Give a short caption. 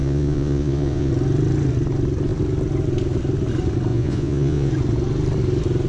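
Small ATV engine running steadily at trail-riding speed, heard from on board.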